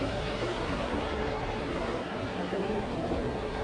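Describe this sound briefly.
Ocean surf washing steadily against the shore, mixed with wind buffeting the microphone.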